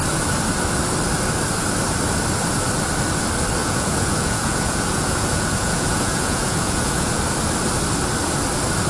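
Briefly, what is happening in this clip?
Steady, unbroken noise of an automatic train-wash machine at work: water spraying and large rotating brushes scrubbing a high-speed train.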